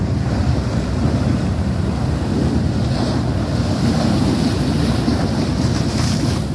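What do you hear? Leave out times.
Wind buffeting the microphone over choppy sea water washing against a concrete seawall, with a steady low hum underneath.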